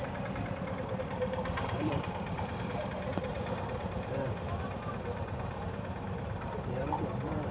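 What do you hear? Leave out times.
Vehicle engine idling steadily, heard from inside the vehicle's cabin, with voices talking over it.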